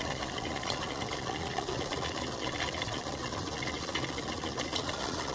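Magnetic stirrer running with its stir bar spinning in water: a faint steady hum, with two faint clicks, about half a second in and near the end.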